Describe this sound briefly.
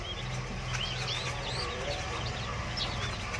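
A brood of a few-days-old Fayoumi and baladi chicks peeping: many short, high cheeps overlapping all the way through.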